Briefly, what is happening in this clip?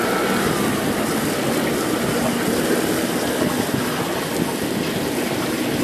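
Steady outdoor background noise: an even low rumble with no distinct events.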